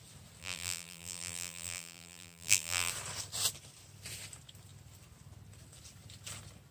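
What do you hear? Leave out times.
Hand pruning shears snipping the small branches of a young yellow apricot (mai vàng) tree: about a dozen sharp snips at irregular intervals, with brief rustling of leaves around some of them.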